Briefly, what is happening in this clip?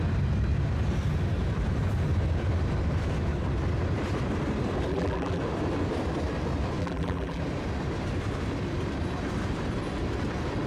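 Freight cars of a mixed freight train (covered hoppers, tank cars, a centerbeam flatcar) rolling past close by. Steel wheels make a steady loud rumble on the rails, with scattered clicks as they cross rail joints.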